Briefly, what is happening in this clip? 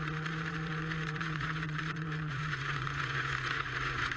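Yamaha YZF-R6 inline-four engine running steadily at cruising speed.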